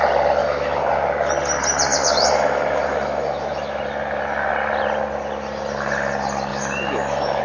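Birds chirping over steady outdoor background noise, with a quick run of high, falling notes about one and a half seconds in.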